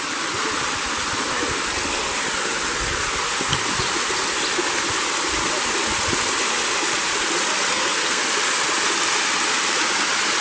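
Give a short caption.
Waterfall pouring down a rock face: a steady, unbroken rush of falling and splashing water.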